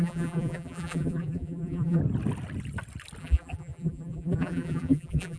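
Wind buffeting the microphone in gusts on an open boat, with a few small knocks and ticks from the longline being hauled in.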